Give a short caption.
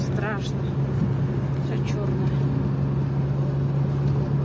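A car driving along a road, heard from inside the cabin: a steady engine and tyre drone with road and wind noise.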